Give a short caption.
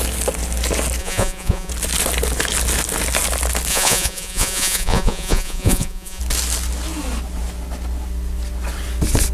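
DVD packaging being torn open and crinkled by hand, with scattered sharp clicks and knocks from the case.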